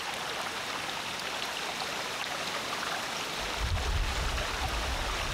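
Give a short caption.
Steady rush of a running stream.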